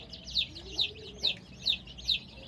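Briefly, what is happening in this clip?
Baby chicks peeping, many shrill high peeps overlapping.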